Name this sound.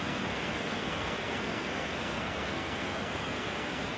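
wind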